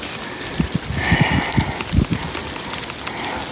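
Near-quiet outdoor air with faint, scattered soft taps of water dripping from the trees.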